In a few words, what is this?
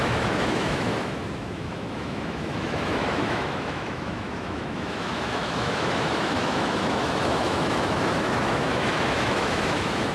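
wind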